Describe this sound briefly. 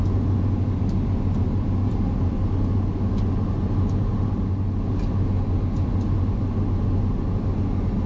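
Steady low drone of a 690 hp John Deere X9 1100 combine at work, heard inside its cab, with a few faint ticks.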